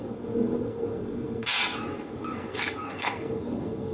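A spring-powered toy Walther P38 air pistol fires a tsuzumi (drum-shaped) pellet with one sharp, loud snap about one and a half seconds in. A few fainter clicks follow over the next two seconds.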